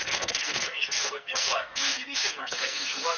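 Sandpaper rubbing over a painted helmet in quick strokes, then several short hisses of a compressed-air paint sprayer and, from near three seconds in, a steady spray hiss.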